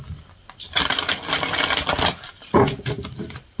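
A tarot deck being shuffled by hand: a quick run of riffling card clicks about a second in, lasting just over a second. A short knock follows, then a sharper thump near the end.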